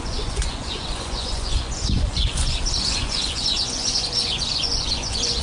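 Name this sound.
birds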